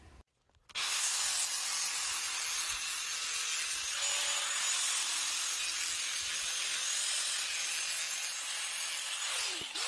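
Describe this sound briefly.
Electric angle grinder with a cut-off disc cutting through the edge of a cured epoxy-and-cloth composite dash, a steady high whine over gritty cutting noise. It is let off and spun back up a few times.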